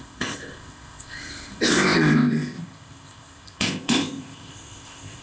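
A man coughing and clearing his throat, with a short cough and then a longer rough fit of about a second. Near the end come two sharp, short sounds.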